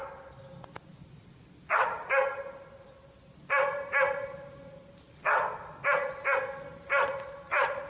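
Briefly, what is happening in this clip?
A moose-hunting dog barking at a moose it is holding at bay, in clusters of two to six sharp, pitched barks with brief pauses between.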